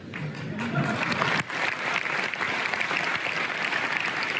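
Large audience applauding, the clapping building up about a second in and then going on steadily.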